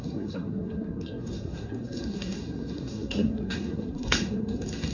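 Foil blister pack of pills being handled, with a few crinkles and a sharp click a little past four seconds in, over a steady low hum.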